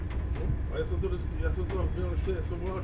In Přerov two senior pigeon fanciers hopped on my train and started a whimsical chit-chat about their mutual passion in Silesian dialect. What a wonderful intervention into the bland, airplane-like setting of EC 104 'Sobieski', provided by two truly regional characters, breeding genuine ambassadors of a world without borders